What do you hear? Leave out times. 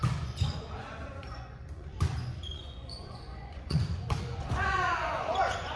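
Volleyball rally in a large gym: the ball is struck and bounces on the hardwood floor in a series of short thuds.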